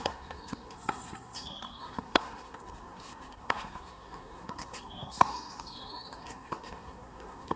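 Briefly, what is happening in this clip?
Tennis balls struck with racket strings and bouncing on an outdoor hard court during a baseline rally.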